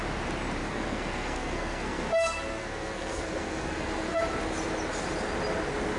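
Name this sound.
locomotive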